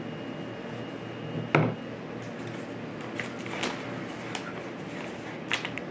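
Objects being set down and handled on a table: a solid knock about one and a half seconds in as a metal espresso portafilter is laid into a wooden tray, then a few light clicks and taps.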